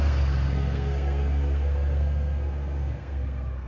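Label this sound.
bus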